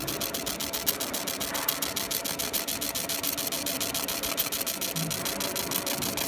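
Fiber laser engraving machine ablating the copper of a printed circuit board: a fast, even hissing crackle, about nine pulses a second as the beam sweeps line by line, over a steady faint hum.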